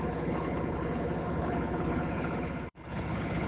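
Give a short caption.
Mahindra 24 hp mini tractor's diesel engine running steadily as the tractor drives, heard close up from the driver's seat.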